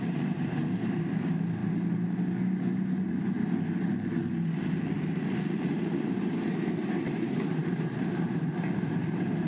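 Steady low mechanical rumble that holds level throughout, with no clear rhythm or events.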